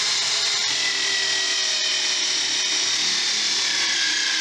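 Corded electric drill running a hole saw into a wooden desktop: a steady, loud motor whine mixed with the grinding of the saw teeth in the wood, the pitch sagging slightly under load near the end.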